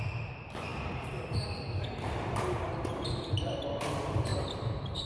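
Badminton rally in a large sports hall: sharp racket strikes on the shuttlecock several times, court shoes squeaking on the floor and footsteps thudding, all echoing in the hall, with voices in the background.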